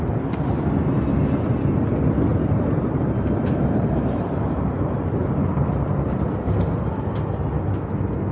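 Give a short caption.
Steady low rumble of a vehicle's engine and tyres on the road, heard from inside the moving vehicle.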